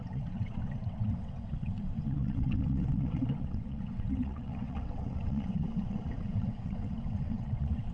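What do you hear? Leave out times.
Scuba divers' exhaled bubbles, heard underwater.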